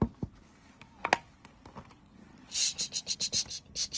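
Clear plastic water bottle being pawed and clawed by a kitten: a few light taps early on, then from about two and a half seconds in a fast run of scratchy crinkling, several scrapes a second.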